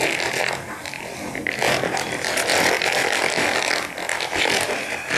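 Plastic courier mailer crinkling and rustling as hands handle it and work at its stuck-on invoice pouch, a quiet run of small crackles and scrapes.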